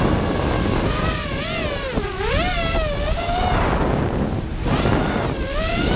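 Racing quadcopter's EMAX RS2205 2300KV brushless motors and propellers whining, the pitch rising and falling with each throttle change, over heavy wind rush on the onboard GoPro microphone. The whine drops away about four seconds in, as on a throttle cut, and comes back near the end.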